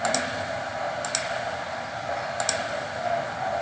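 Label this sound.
computer mouse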